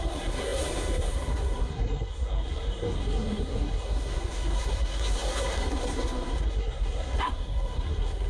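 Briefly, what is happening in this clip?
Steady low rumble of a moving vehicle's engine and road noise.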